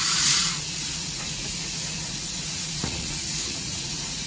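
Saddle-tank steam locomotive on the move: a loud hiss of steam dies away less than a second in, leaving the steady low rumble of the engine running on the rails, with a single knock about three seconds in.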